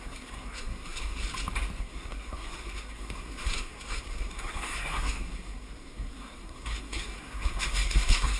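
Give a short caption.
Wind buffeting a helmet-mounted camera as a downhill mountain bike rolls fast over cobblestones, with a steady rumble and rattle from the bike.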